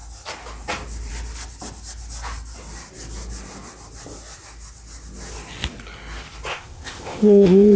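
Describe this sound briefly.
Whiteboard duster rubbing across a whiteboard, wiping off marker writing in short, soft strokes.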